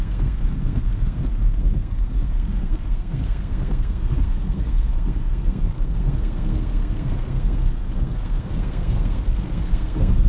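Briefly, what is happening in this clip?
Steady low rumble of a Tesla's tyres on wet pavement while driving in the rain.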